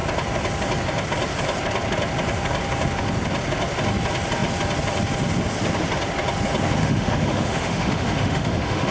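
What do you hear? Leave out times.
Class 50 diesel locomotive's English Electric engine running with a steady whine as the locomotive pulls slowly away, over a hiss of steam.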